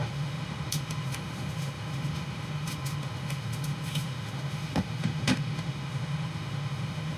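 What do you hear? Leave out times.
Food-preparation handling sounds: scattered knocks and clicks of a plastic tub and utensils against a wooden cutting board over a steady low hum.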